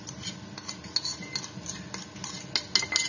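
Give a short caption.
Irregular light clicks and clinks of cutlery and dishes being handled.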